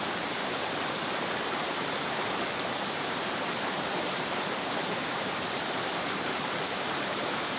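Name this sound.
stream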